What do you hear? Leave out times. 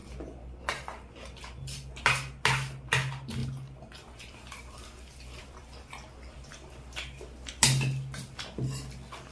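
Spoons clinking and scraping against bowls of chaat during eating, as scattered sharp clicks with a few louder taps, mixed with wet eating sounds.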